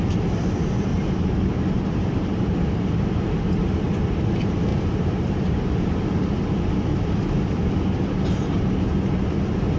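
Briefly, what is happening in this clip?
Steady cabin noise of a jet airliner at cruise altitude, engines and rushing air heard from inside the passenger cabin as a constant low rumble.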